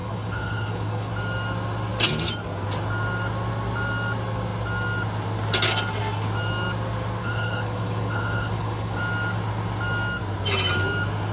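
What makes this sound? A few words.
bulldozer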